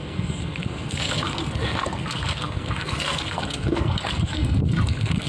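Water poured from a steel mug over a child's head, splashing down into a plastic tub of water, starting about a second in and carrying on steadily.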